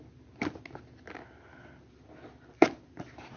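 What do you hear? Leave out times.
Cardboard packaging being torn open at its tear strip and handled: tearing and rustling paper with scattered sharp clicks and snaps.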